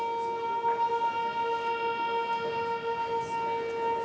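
A wind instrument, or the wind band in unison, holding one long, steady note on a single pitch with no change in pitch, sounding for about four seconds.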